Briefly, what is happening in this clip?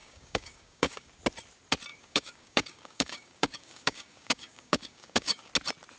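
A digging tool's blade chopping repeatedly into hard, dry earth.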